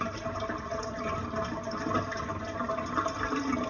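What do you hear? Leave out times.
Bath water draining steadily out of a bathtub.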